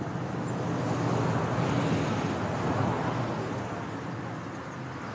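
A road vehicle passing by: engine and tyre noise swells to a peak about one and a half to two and a half seconds in, then fades.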